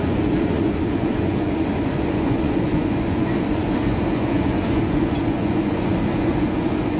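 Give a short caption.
Steady cabin noise of an Airbus A320-232 heard at a window seat beside the wing: the IAE V2500 turbofan's even hum and rushing airflow during the approach, with no change in engine pitch.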